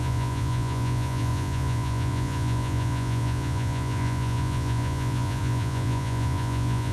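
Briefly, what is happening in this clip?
Casablanca Aris ceiling fan motor running without its blades: a steady low hum with a faint higher tone.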